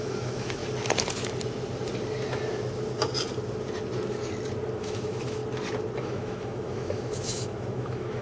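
Small paper cups tapping and rustling on a tabletop while liquid is poured from them onto potting soil, with a brief soft splash of poured milk near the end. A steady low room hum runs underneath.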